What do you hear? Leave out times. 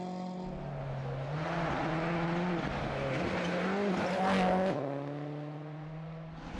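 Turbocharged rally cars driven flat out on gravel, engines revving hard and climbing and dropping in pitch through gear changes, with gravel spraying from the tyres.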